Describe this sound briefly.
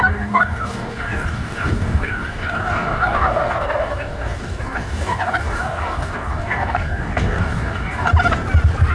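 Wild turkey toms gobbling again and again, several rapid rattling gobbles coming in clusters, some overlapping.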